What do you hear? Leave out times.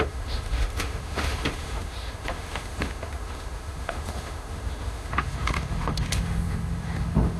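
Scattered sharp clicks and taps of a spoon and chopsticks against earthenware soup pots, over a steady low rumble.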